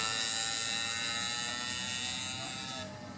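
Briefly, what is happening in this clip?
Small engine of a motorized armchair running as it drives off, its pitch wavering a little with the throttle.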